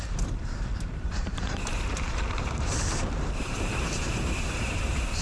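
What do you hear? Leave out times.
Wind buffeting an action-camera microphone on a moving mountain bike, over a steady low rumble of tyres on the trail and scattered clicks and rattles.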